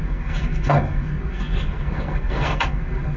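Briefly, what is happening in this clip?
A cardboard 2019 Topps Clearly Authentic trading-card box being opened and handled with gloved hands.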